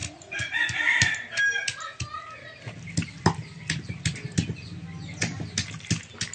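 A rooster crows once, starting about half a second in and lasting about a second and a half. Around it are scattered sharp clicks and knocks from a stone pestle on a grinding slab and from raw goat meat being handled in steel dishes.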